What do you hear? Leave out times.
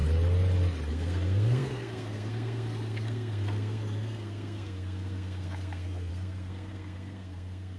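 Engine of a small 4x4 truck loaded high with logs, labouring up a muddy track and revving up again and again under the heavy load.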